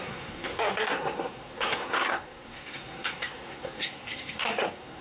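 Makeup containers and tools clinking and rattling on a tabletop as products are picked through and handled: a handful of short clatters spread through a few seconds.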